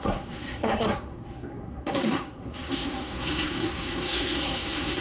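A few knocks of dishes being set down, then a kitchen faucet running into the sink for about two and a half seconds and shut off near the end.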